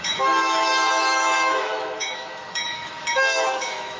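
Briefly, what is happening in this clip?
A freight train rolling past with rumbling wheel noise.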